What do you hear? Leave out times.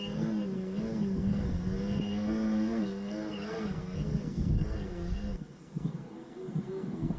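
Motor and propeller of a 60-inch Pilot RC Laser aerobatic model plane in flight, a pitched drone that rises and falls as it manoeuvres.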